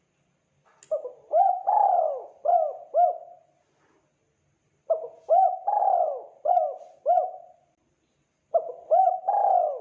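Spotted dove (tekukur) cooing: three phrases of about five coos each, the third coo in each phrase drawn out longer than the rest, with a gap of a second or so between phrases.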